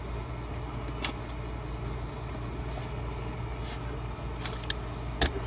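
Light clicks and taps of small parts being handled at a manual truck shifter: one click about a second in and a few more near the end, over a steady low hum.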